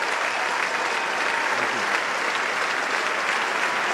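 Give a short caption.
A large audience applauding at length, with scattered voices in the crowd.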